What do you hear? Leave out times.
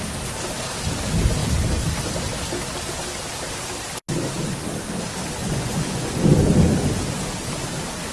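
Thunderstorm: a steady hiss of heavy rain with low rolls of thunder.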